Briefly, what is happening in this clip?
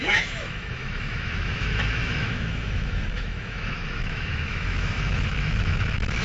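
Mercedes-Benz OM904 four-cylinder turbodiesel of a Mercedes-Benz LO-914 minibus, heard from inside the cabin while driving, with a steady low rumble.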